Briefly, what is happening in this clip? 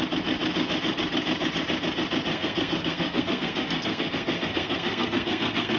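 Pegard horizontal boring and milling machine running, its face-milling cutter cutting a steel block. The sound is a steady mechanical drone with a fast, even pulsing.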